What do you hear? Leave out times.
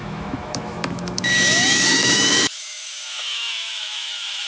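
Handheld power drill boring through a steel shelf standard in several separate runs, its pitch sliding as the speed changes.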